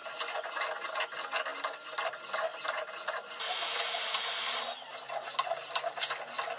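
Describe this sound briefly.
A blade shaving and scraping a wooden hammer handle blank, in runs of quick strokes broken by short pauses.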